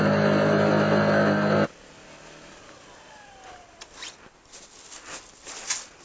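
A loud steady drone of several held tones cuts off abruptly a little over one and a half seconds in. After that there are only faint outdoor sounds with scattered sharp clicks and rustles.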